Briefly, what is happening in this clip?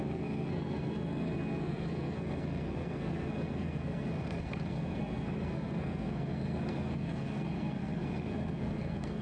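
Detroit Diesel 6V92TA two-stroke V6 diesel of a Nova Bus Classic city bus running steadily under way, heard from inside the passenger cabin, with a faint steady high whine over the low engine drone.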